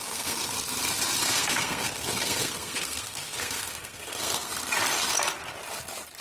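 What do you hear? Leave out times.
Thin clear plastic bag crinkling and rustling as hands pull it open and work the toy pieces out, with small plastic parts clicking against each other.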